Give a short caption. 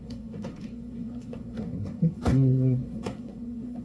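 Screwdriver backing the side screw out of a steel gangable electrical box: a string of light metal clicks and ticks.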